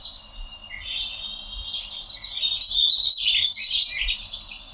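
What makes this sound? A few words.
songbirds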